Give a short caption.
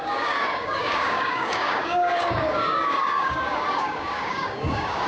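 Wrestling crowd with many children shouting and cheering.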